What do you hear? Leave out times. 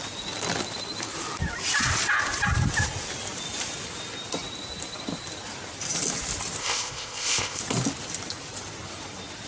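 Wild turkey gobbling.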